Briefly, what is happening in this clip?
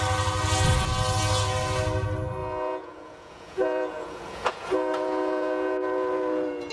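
Train's air horn sounding a run of long blasts, each a chord of several tones, over the low rumble of the moving train.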